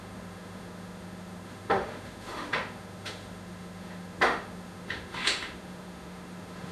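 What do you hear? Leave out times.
Kitchen cupboard doors and items knocking off-camera.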